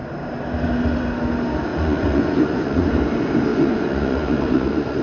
Soundscapes > Urban
voice 22-11-2025 1 tram
What: Tram passing by sound Where: in Hervanta, Tampere on a cloudy day Recording device: samsung s24 ultra Purpose: School project
Rattikka, TramInTampere, Tram